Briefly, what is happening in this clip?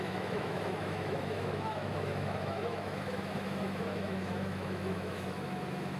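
Massey Ferguson 7490 tractor's diesel engine running at a steady, even speed as the tractor moves slowly along the pulling track, with background voices.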